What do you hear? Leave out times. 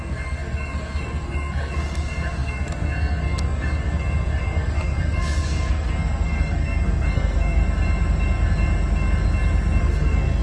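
Approaching train, its locomotive rumble deep and growing steadily louder.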